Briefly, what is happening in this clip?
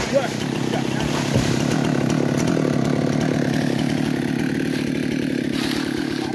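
Husqvarna chainsaw idling steadily after the felling cut.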